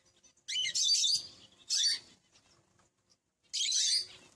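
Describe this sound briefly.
A pair of lovebirds mating.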